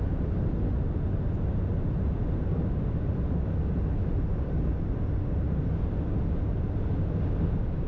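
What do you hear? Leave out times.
Mercedes-Benz S65 AMG with its V12 biturbo running at sustained high speed.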